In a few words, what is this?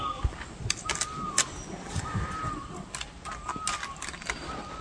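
bird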